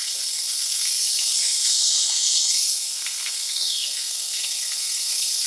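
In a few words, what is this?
insects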